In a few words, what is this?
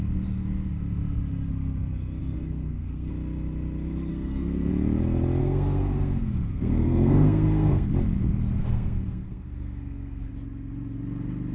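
motorcycle engine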